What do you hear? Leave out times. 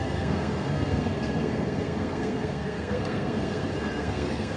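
Container flat wagons of a freight train rolling past at close range, wheels on rail with a continuous rumble and steady high-pitched wheel squeal.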